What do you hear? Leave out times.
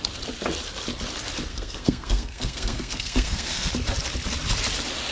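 Mountain bike tyres rolling over dry fallen leaves and rocky trail: a continuous crackling rush, broken by frequent knocks and rattles from the bike as it goes over bumps.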